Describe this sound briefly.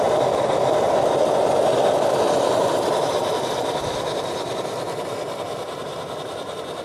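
Accucraft NGG16 Garratt live-steam garden-scale locomotive and its train running past on the track.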